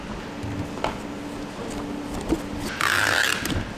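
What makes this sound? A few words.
machinery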